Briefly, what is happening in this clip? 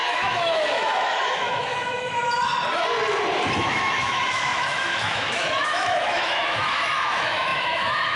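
Basketball being dribbled and bouncing on a gym's hardwood floor during live play, with players and spectators calling and shouting throughout, echoing in the large gym.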